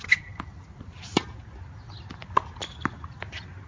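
Tennis ball struck by rackets and bouncing on a hard court during a rally: a series of sharp knocks at uneven intervals, the loudest about a third of a second in.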